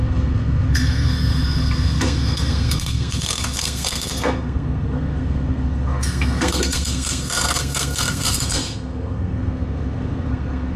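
Gas-shielded MIG welder laying two short tack welds on a coil spring pad on a steel axle tube: two bursts of arc crackle, each about three seconds long, over a steady low hum.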